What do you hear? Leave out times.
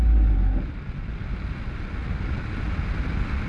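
The RC plane's electric motor and propeller run at a steady high whine.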